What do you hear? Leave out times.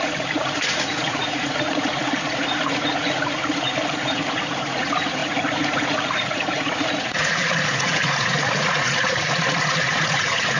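Stream water trickling and running over rocks, steady.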